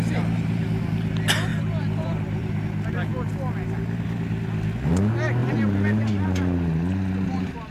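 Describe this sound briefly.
Tuned Toyota Supra's straight-six engine running loud and steady.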